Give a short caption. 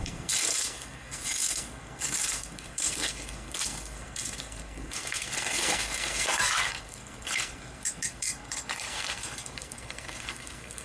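Aluminium foil crinkling and a metal pan and tongs scraping and clinking as the foil-covered pan is pushed into a wood-fired brick oven. The sound comes as a string of short scrapes and rustles.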